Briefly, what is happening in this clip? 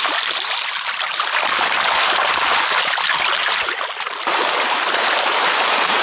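Shallow river riffle rippling and gurgling over stones.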